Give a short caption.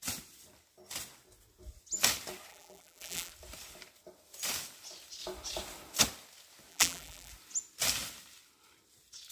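Irregular knocks and thuds of hand work, some sharp.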